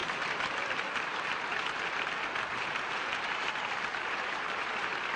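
Studio audience applauding: a sustained, steady wash of many hands clapping.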